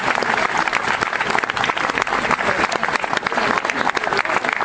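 A crowd applauding, the dense clapping of many hands.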